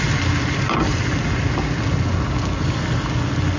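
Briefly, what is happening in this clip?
Beaten egg sizzling as it is poured into a hot rectangular rolled-omelette pan.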